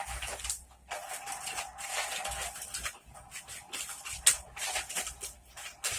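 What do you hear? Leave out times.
Rustling and scratching of a round fabric cat-toy cover in irregular bursts, as the toy's wand moves beneath the cloth and cats paw at it.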